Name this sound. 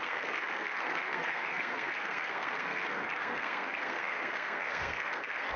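applause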